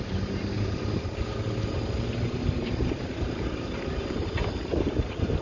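Small portable generator running at a steady hum, with wind buffeting the microphone.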